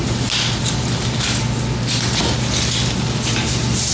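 Soft rustles and light clicks of handling, a few spaced about a second apart, over a steady low hum.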